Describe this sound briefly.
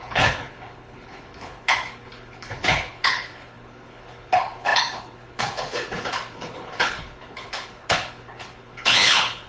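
Clicks and knocks of a small plastic food processor being set up, its bowl and lid handled.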